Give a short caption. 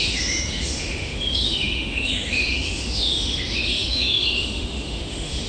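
A dense chorus of many small birds chirping and twittering together.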